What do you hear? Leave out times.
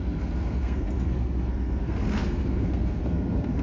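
Loud, steady roar of a Boeing 737-800's engines and rushing air heard inside the cabin during the landing rollout.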